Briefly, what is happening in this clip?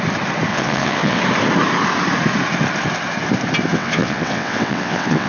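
Wind buffeting the microphone while riding a bicycle along a wet bike path.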